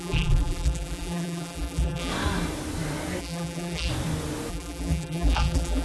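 Computer mouse clicking three times, shortly after the start, about three and a half seconds in and again a second and a half later, over a faint steady hum.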